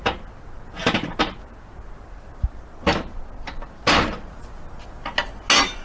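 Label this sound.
lumber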